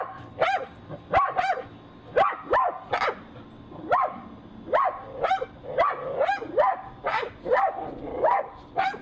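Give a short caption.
Small terrier-type dogs barking at a squirrel on an overhead power line.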